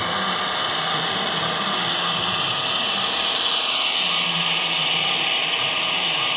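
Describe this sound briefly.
Small electric motor and gearing of an RC model fire truck whining steadily as it drives.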